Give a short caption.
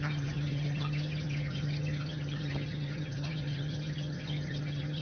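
Aquarium filter running: water splashing and trickling at the surface over a steady low hum from the pump motor, with scattered small drips.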